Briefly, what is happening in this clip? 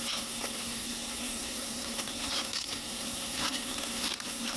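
Ultrasonic cleaner running its cleaning cycle: a steady hum with a hiss over it. Scattered light clicks and rustles come from instruments and a pouch being handled in rubber gloves.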